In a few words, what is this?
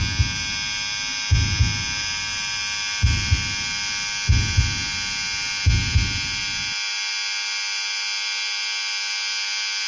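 hair clippers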